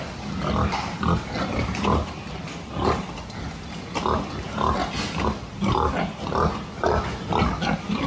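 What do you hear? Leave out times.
Pigs grunting in a pen.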